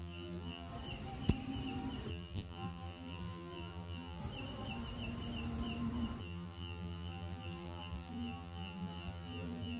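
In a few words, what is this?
insect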